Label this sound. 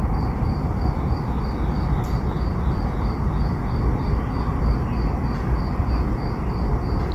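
cricket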